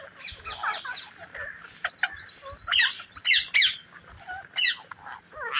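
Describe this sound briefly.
A flock of rose-ringed parakeets squawking and chattering.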